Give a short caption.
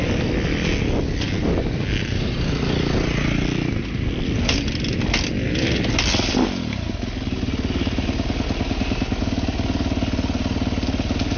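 Yamaha YZ250F's single-cylinder four-stroke engine idling steadily with the bike at rest.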